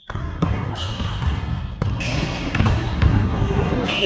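A basketball bouncing on an indoor court, many quick knocks in a large, echoing gym, with a brief high squeak near the end.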